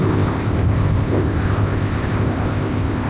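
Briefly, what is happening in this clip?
Steady rushing of water in a spa pool, with a low rumble underneath.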